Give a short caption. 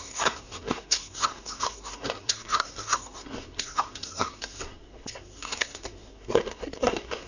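Frozen buckwheat ice being bitten and crunched between the teeth close to the microphone.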